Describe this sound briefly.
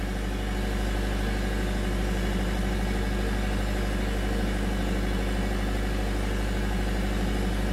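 Two Kubota V3800T four-cylinder turbo-diesel generator sets running steadily in parallel at constant speed, each carrying about half of a 43 kW resistive load.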